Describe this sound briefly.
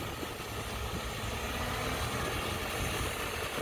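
JCB 535-125 telehandler's diesel engine idling steadily.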